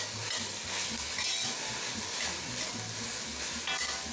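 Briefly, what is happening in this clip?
Chicken frying and sizzling in a pan with olive oil, onions and carrots, with a utensil scraping and clicking against the pan several times as it is stirred.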